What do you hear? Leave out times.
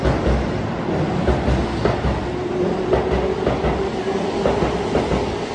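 Keihan 8000 series electric train departing, its cars running past at close range with wheels clacking over rail joints and a low rumble.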